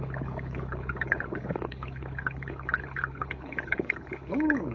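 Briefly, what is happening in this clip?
Stream water heard underwater: a steady low rumble of flowing water under many small clicks and crackles.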